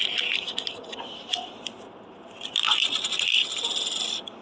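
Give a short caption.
Hard plastic clicks, rattles and scrapes of a toy disc shooter being handled and loaded with small plastic discs.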